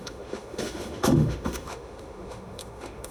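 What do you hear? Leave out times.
A person biting and chewing a crunchy sour pickle, with scattered crunches and small clicks.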